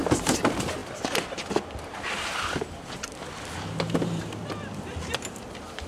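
People clambering into a van through its open door: scattered knocks and bumps against the body and seats, with clothing rustling and a brief scraping rush about two seconds in.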